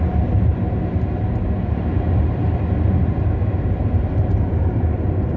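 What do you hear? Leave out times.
Road noise of a car driving at motorway speed, heard from inside the cabin: a steady low rumble of tyres and engine.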